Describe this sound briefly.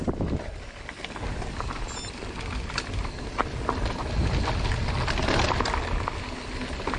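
Mountain bike descending a rocky dirt trail: tyres rolling and crunching over dirt and stones, with scattered clicks and knocks from the bike rattling, under a low rumble of wind on the microphone.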